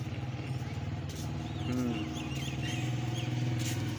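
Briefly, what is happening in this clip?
Motorcycle engine running steadily.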